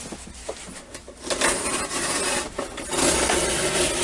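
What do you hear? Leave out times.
Rasping and rustling of a cardboard box being handled and worked.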